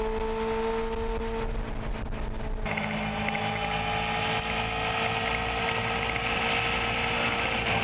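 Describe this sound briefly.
Racing sidecar outfit's engine running hard on a circuit, its pitch climbing as it accelerates.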